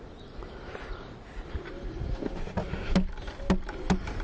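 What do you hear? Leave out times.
Sharp wooden knocks as a bee-covered wooden frame is struck against the hive box to knock the swarm of honey bees into it.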